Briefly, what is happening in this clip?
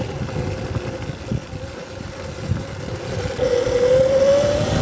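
Electric dirt bike being ridden over sand and dirt: its motor and drivetrain whine holds steady.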